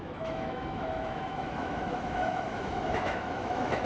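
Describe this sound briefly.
A Sotetsu electric train passing through the station without stopping.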